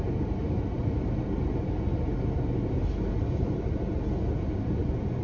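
Steady low rumble inside the cabin of a stationary car with the vehicle running at idle.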